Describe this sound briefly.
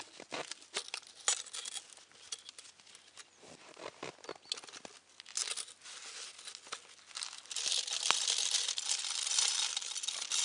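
Sunflower seeds being poured from a plastic bottle into a plastic tube bird feeder.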